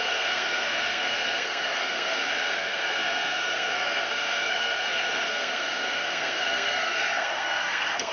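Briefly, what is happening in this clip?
Embossing heat tool running steadily: a loud blowing rush with a steady high whine from its fan motor, melting embossing powder on a stamped paper sentiment.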